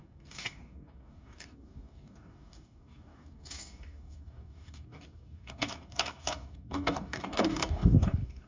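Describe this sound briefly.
Hotel room door being unlocked and opened: a few single clicks.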